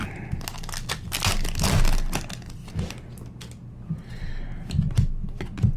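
Trading cards being handled, slid and flicked against one another in the hands: a run of crisp rustles and clicks, louder about one and one and a half seconds in.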